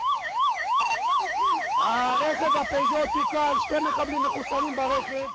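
Police car siren in fast yelp mode, its pitch sweeping up and down about four times a second, a little quicker towards the end, then cutting off just before the end.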